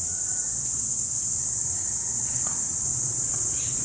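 Steady, high-pitched drone of insects, unbroken throughout, with a few faint ticks underneath.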